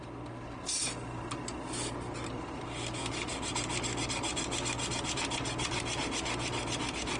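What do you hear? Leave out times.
DeoxIT contact cleaner hissing out of its aerosol can through the straw in three short bursts into the fan's speed-control switch.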